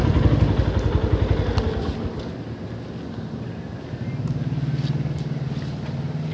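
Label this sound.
engine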